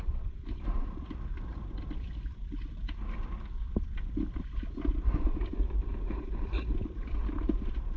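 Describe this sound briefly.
Steady low wind rumble and water lapping around a small wooden outrigger canoe, with scattered sharp clicks and knocks from unhooking fish and handling the line.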